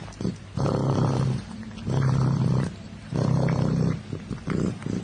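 Pet raccoon purring in repeated rhythmic bursts, the three loudest about a second apart, each lasting under a second, the contented sound of a raccoon being cuddled.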